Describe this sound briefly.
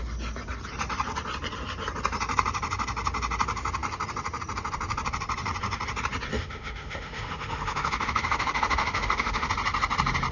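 Yellow Labrador retrievers panting rapidly in long runs, easing off briefly now and then.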